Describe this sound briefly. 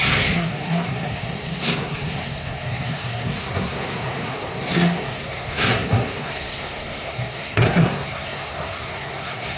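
Kitchen tap running onto a stone mortar in a stainless-steel sink as it is rinsed and scrubbed by hand, with several short sharp knocks along the way.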